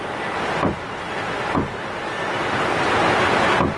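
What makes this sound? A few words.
metal bowl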